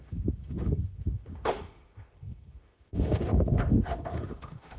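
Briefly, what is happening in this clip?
Wooden folding chairs being picked up, folded and carried, with irregular knocks, clatter and footsteps on a concrete patio.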